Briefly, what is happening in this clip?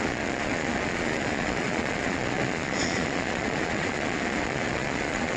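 Truckee River rushing over shallow rapids, a steady wash of fast water.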